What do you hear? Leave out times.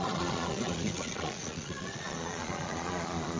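Castle Creations 2535 brushless motor in a large-scale electric RC monster truck running on 12S LiPo, its whine rising and falling in pitch as the throttle is worked, over drivetrain and tyre noise on asphalt.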